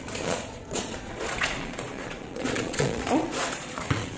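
A wooden (bamboo) board and a fluted metal cake tin lined with parchment being handled and turned over on a stone countertop: a series of light knocks and clatters, with rustling of parchment and cloth.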